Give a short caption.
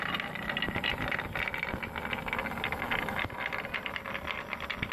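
Marbles rolling down carved wooden marble-run tracks, with a steady rumble and many quick clicks as they knock against the channel walls and each other.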